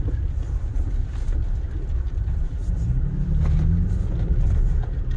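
Toyota Tacoma TRD Pro's 3.5-litre V6 running at low speed on a dirt track, heard from inside the cab. The engine note rises briefly about three seconds in and settles again, with a few light knocks over the rough ground.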